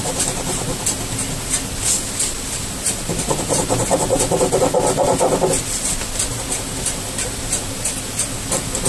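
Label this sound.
pen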